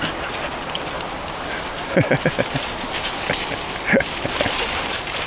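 Dog barking: a quick run of three or four barks about two seconds in, then one louder single bark about two seconds later.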